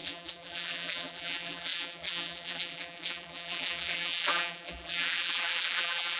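Baking paper crinkling and rustling under gloved hands as dough scraps are peeled off a cut-out cake layer, with a few light clicks. The rustle gets louder near the end as the paper sheet is gripped and slid along the counter.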